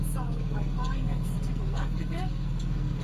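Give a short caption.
School bus engine running steadily at low revs as the bus creeps forward through a cone maneuver, a constant low drone that doesn't change.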